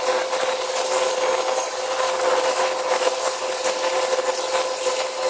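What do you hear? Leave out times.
Steady industrial machinery noise: a constant hum under a rasping hiss.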